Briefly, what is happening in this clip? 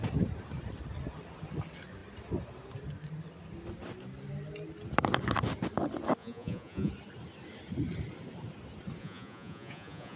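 Handling and walking noise from a phone carried along a path and boardwalk.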